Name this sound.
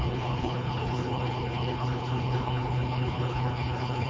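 mains hum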